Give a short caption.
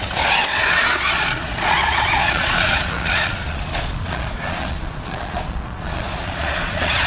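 Radio-controlled car driving hard on a dusty gravel path, its motor whining and wavering up and down in pitch with the throttle, growing louder and fading several times as it passes near and pulls away.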